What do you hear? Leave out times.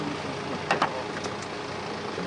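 A vehicle engine idling under steady background noise.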